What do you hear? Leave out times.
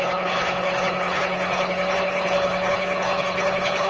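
Electric nose jack on an RV's tongue running steadily as it retracts, lowering the coupler onto the tow vehicle's hitch ball.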